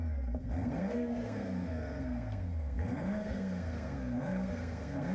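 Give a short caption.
2020 Toyota GR Supra's engine blipped several times at standstill through its HKS exhaust, each rev rising and falling back to idle. The bimodal exhaust is in its quieter normal mode, which gets rid of the crackle.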